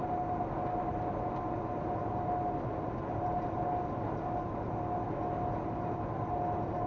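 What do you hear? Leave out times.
Cab noise of a vehicle driving at highway speed.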